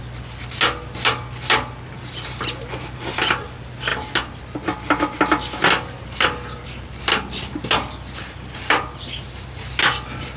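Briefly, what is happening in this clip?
Hand scraping of caked dirt off the metal wheel hub and axle of a Neva walk-behind tractor: short scraping strokes at irregular intervals, some in quick clusters, with quiet gaps between.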